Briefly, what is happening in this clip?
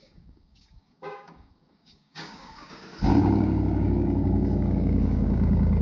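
Chevy Silverado Z71 pickup's engine being started.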